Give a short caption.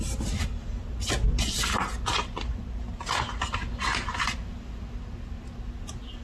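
Paper sticker sheets handled and stickers peeled and pressed onto planner pages.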